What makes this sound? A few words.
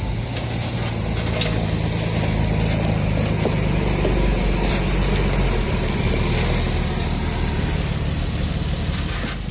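bulldozer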